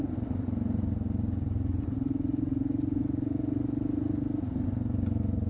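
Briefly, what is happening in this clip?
Kawasaki KLR650's single-cylinder four-stroke engine running as the bike is ridden, with a few short knocks.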